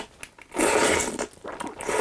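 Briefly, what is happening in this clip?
Close-miked slurping and chewing of carbonara buldak spicy stir-fried instant noodles.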